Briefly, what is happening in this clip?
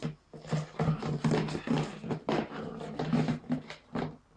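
A puppy playing with a plastic watering can on a wooden floor: a fast, irregular run of knocks and clatters as the can is pushed and bumped about.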